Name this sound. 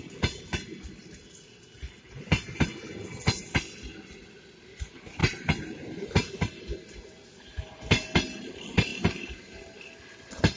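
train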